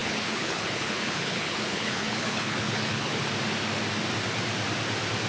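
Steady rushing roar of Fukuroda Falls heard along the access tunnel, with a faint low hum under it.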